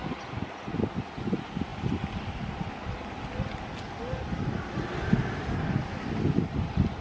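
Wind buffeting the microphone in uneven gusts, over the sound of cars driving past along the street.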